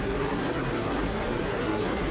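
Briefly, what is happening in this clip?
Steady, loud roar of a running aluminum stack melter furnace and plant machinery.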